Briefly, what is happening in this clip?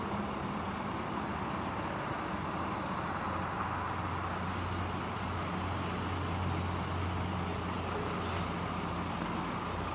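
A 1998 Ford F800's Cummins 5.9-litre diesel engine running steadily while it powers the aerial lift's hydraulics as the bucket boom is lowered.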